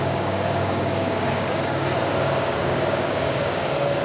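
Steady mechanical hum and noise with a faint whine that drops slightly in pitch near the end, like a fan or machinery running in a large workshop.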